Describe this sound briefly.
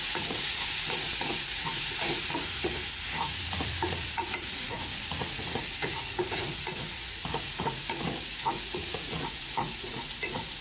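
Chopped linguiça sausage and onion sizzling in a metal pot, stirred with a wooden spoon that scrapes and knocks against the pot.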